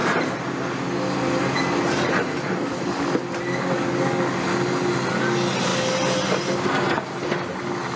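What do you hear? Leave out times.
CAT 330F excavator's diesel engine running steadily under load while its hydraulic concrete pulverizer crushes foundation concrete, with short sharp cracks and knocks of breaking concrete now and then.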